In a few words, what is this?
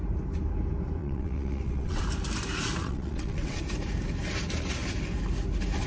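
paper napkin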